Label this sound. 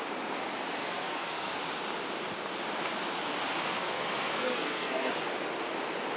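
ocean surf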